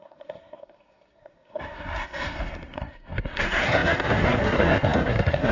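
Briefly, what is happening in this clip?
Underwater sound of shallow, pebbly sea water: faint water movement with small scattered clicks.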